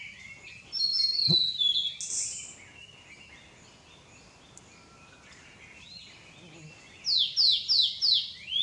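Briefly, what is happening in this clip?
Male blue-and-white flycatcher singing.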